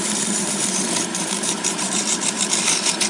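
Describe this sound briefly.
Wood lathe running with a steady hum while a hand-held turning tool cuts a spinning segmented wooden vase, a continuous scraping as shavings peel off.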